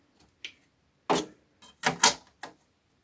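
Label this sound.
CD tray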